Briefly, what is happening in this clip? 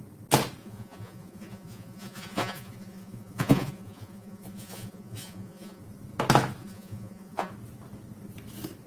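Plastic jars of powdered dye being handled: lids twisted off and set down, jars knocking against a plastic tray, and a few small taps from a spoon. There are about seven louder knocks at irregular intervals and lighter clicks between them, over a steady low hum.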